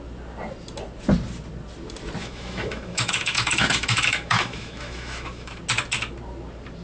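Typing on a computer keyboard: quick runs of keystrokes in short bursts, after a single low thump about a second in.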